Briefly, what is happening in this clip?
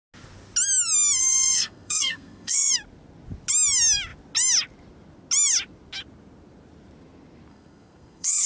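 Budgett's frogs screaming with their mouths open. First comes a run of short cries, each falling in pitch.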